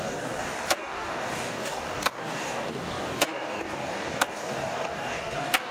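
Large machete-style knife chopping through shortfin scad onto a cutting slab: five sharp chops about a second apart, over a steady background din.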